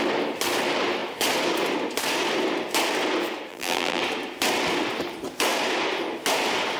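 Sledgehammer blows on a bent steel trailer door frame on a concrete floor, about ten heavy strikes a little under a second apart, each with a short metallic ring, hammering the bend out of the door to straighten it.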